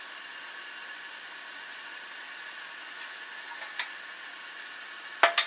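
A steady bubbling hiss from asparagus simmering in a shallow layer of water in a frying pan. Metal tongs click once against the pan just under four seconds in, then clack twice in quick succession near the end as the spears are lifted out onto a metal tray.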